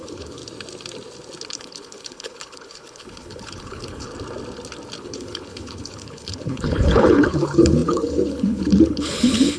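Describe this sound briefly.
Scuba regulator breathing, heard underwater.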